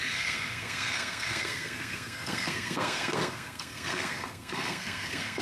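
Spy Gear remote-control toy tank's small electric motors and gearboxes whining steadily as it crawls over stacked cardboard board-game boxes, with two sharp knocks about three seconds in and a few lighter clicks.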